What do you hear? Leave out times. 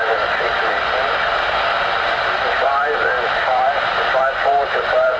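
Ham operators' voices received on a Ranger RCI-69FFC4 ten-meter radio, coming through its speaker thin and narrow, over steady static hiss.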